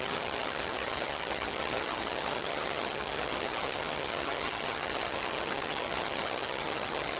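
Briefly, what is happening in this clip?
Waterfall: a steady, even rush of water pouring over rock.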